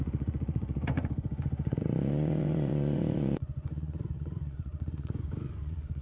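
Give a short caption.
Yamaha MT-125's single-cylinder four-stroke engine idling steadily through an aftermarket Akrapovic exhaust.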